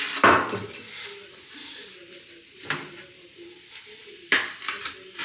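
Kitchenware clattering on a counter: a heavy stone mortar knocked and shifted, loudest about half a second in, then a ceramic baking dish set down on a wooden cutting board with a sharp knock near the end.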